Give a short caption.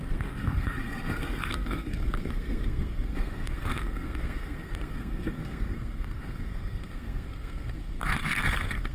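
Snowboard sliding down a snow run, its edges scraping the snow, with a few louder scrapes on the turns.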